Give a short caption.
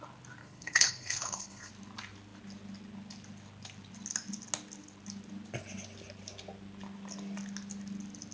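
A small dog chewing and crunching treats, in irregular bites.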